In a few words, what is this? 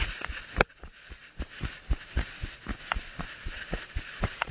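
dog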